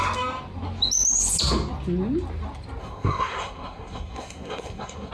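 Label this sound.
animal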